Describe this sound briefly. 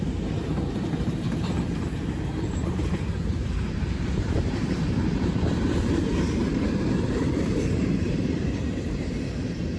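Freight cars of a manifest train rolling past close by: a steady rumble of steel wheels on the rails, with a sharp clack over the rail joints now and then.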